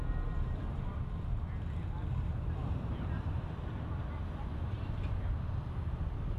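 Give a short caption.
Sterndrive boat engine running at low speed as the boat backs off its trailer, a steady low rumble mixed with outdoor noise.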